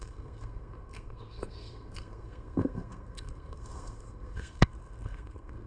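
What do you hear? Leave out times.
Close-up chewing and mouth sounds of someone eating rice and curry by hand, with many small wet clicks and smacks and fingers working rice on a steel plate.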